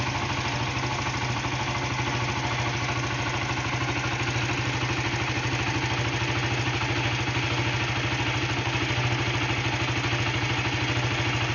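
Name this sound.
motorcycle engine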